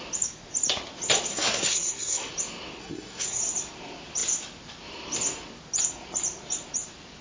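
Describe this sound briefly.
A cat playing with small toys on carpet: quick, irregular rustling and flicking bursts as the toys are batted about.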